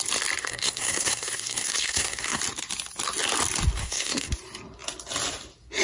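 A football trading-card pack's foil wrapper being torn open and crinkled by hand. It makes a dense run of crackling for about four seconds that fades out near the end.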